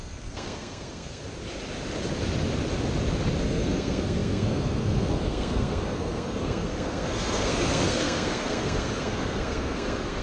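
Surf breaking and washing up the beach in a steady rush, swelling louder about seven and a half seconds in as a wave runs in. Wind buffets the microphone throughout.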